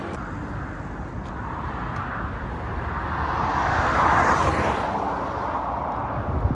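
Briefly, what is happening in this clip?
Highway traffic heard from a moving bicycle: steady wind rumble on the microphone.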